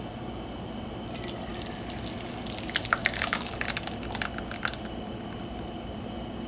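Thick blended salsa verde poured into a skillet, crackling and spattering in a dense run of sharp pops for about two and a half seconds, starting about two and a half seconds in.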